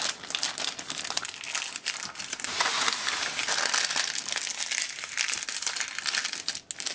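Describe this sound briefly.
Baking parchment rustling and crinkling as it is rolled around a cake and wrapped tight.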